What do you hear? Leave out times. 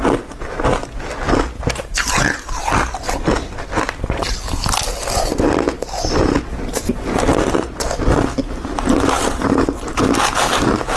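Crushed ice being chewed close to a clip-on microphone: a continuous run of crunching, crackling bites.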